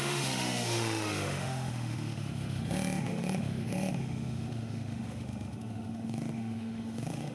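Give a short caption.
Mini pit bike's small single-cylinder engine running as the bike is ridden around.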